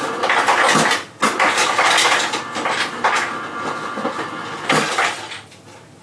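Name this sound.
kitchenware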